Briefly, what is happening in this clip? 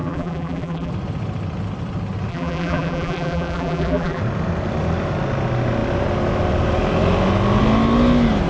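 KTM 390 Adventure's single-cylinder engine running low and steady in slow traffic.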